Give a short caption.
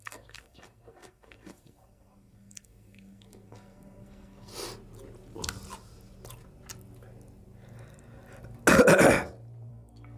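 Close-miked chewing and lip-smacking of rice and chicken eaten by hand: a steady run of small, sharp, wet mouth clicks.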